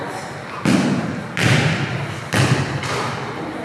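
Three sharp smacks of a volleyball, about a second apart, each followed by a hollow echo from the gymnasium.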